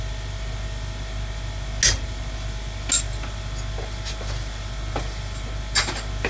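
Steady low hum with sharp clicks over it: two loud clicks about a second apart, then a few fainter ticks later on.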